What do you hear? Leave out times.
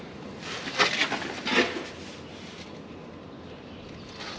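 Metal clanks and scrapes of a socket wrench with a long steel extension bar being fitted and heaved on a seized, rounded bolt on a power harrow's tine holder, in three short bursts.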